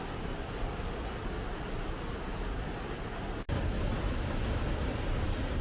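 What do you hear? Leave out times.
Waterfall rushing steadily, a continuous noise of falling and churning water.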